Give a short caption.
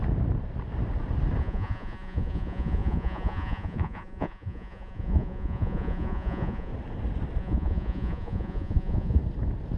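Wind buffeting the microphone of a head-mounted action camera during a downhill ski run, with the skis sliding over packed snow underneath.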